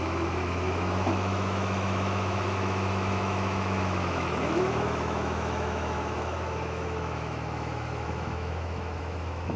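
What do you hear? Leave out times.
New Holland 3600-2 tractor's diesel engine running steadily as it pulls a disc harrow through tilled soil.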